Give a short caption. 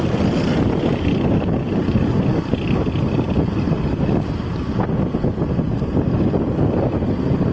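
Wind buffeting the microphone on a moving Honda scooter, over the steady low running of its engine and tyres on the road.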